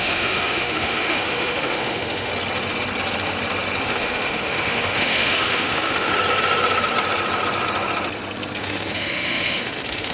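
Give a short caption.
Bench belt sander running with its motor humming steadily.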